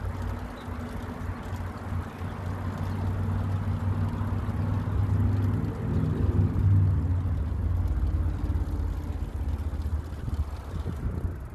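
Wind rumbling on the microphone of a moving bicycle, with a motor vehicle's engine hum that swells over several seconds and is loudest about six and a half seconds in before fading.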